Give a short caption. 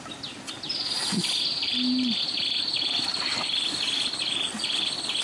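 An insect chirping in the forest.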